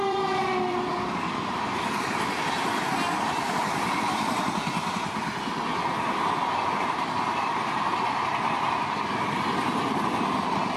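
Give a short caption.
Indian Railways WAP-7 electric locomotive sounding its horn as it approaches.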